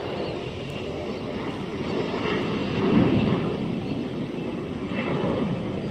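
Jet engines of a regional jet climbing out after takeoff: a steady rush of engine noise.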